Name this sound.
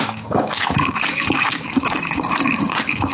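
eating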